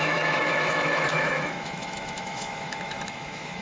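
Drilling machine running steadily with a humming tone as a combination drill-tap bit cuts a thread through a metal plate. A click comes about one and a half seconds in, then the machine sound dies away, leaving only faint ticks.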